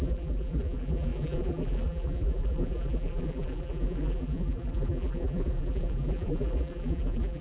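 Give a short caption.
Airflow buffeting the microphone of a riser-mounted camera on a paraglider in flight: loud, steady wind noise, mostly a low rumble.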